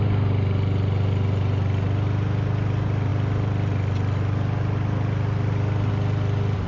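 Kohler XT7 single-cylinder mower engine on a Lawn-Boy Insight self-propelled push mower running steadily, then cut off about six seconds in and winding down to a stop.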